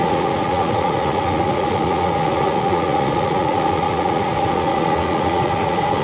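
Gas burners under the Babbitt melting pots running with a steady, even noise.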